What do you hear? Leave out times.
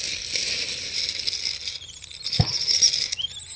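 Gray langurs feeding on apples close by.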